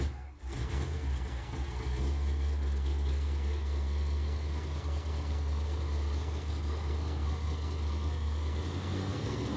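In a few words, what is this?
car engine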